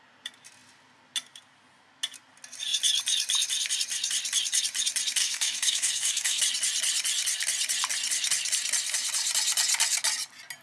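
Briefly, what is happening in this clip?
Wire whisk beating egg yolks in a glass bowl: a few single taps.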